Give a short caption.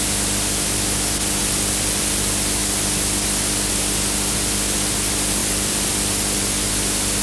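Steady, unchanging hiss with a constant low hum beneath it and nothing else: the noise floor of a silent film's video transfer, not sound from the trains.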